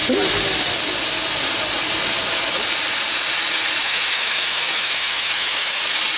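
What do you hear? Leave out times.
Steam hissing steadily and loudly from the LB&SCR A1 'Terrier' tank engine Fenchurch.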